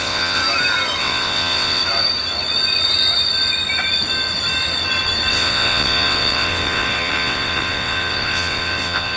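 Amtrak Superliner bilevel passenger cars rolling past, their steel wheels squealing on the rails in several steady high-pitched tones over a low rumble.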